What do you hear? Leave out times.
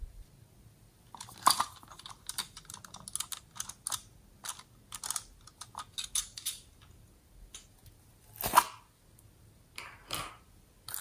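Hands squishing, pressing and stretching sticky glitter slime: wet crackling, clicking and small popping as air pockets in the slime burst.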